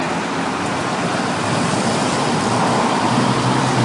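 City street traffic: a steady wash of passing cars that grows a little louder toward the end, with a low engine hum coming through about three seconds in.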